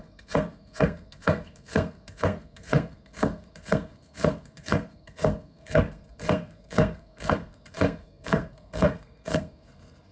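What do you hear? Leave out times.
Knife slicing an onion on a wooden cutting board.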